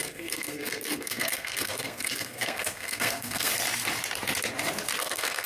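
Plastic courier mailer bag crinkling and crackling as hands handle it, in a continuous run of irregular small crackles.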